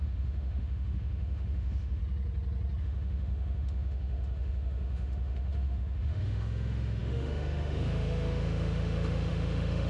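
Side-by-side UTV engine idling steadily, then revving up in a step about six and a half seconds in and higher again about a second and a half later as it backs up to pull a stuck ATV out of the mud.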